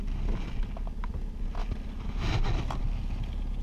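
Boat motor running with a steady low rumble, with a brief louder rush of noise about two and a half seconds in.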